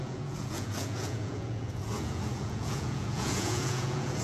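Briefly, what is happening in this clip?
A loud motorsport engine running under heavy throttle, revving up and down over and over on top of a steady low drone.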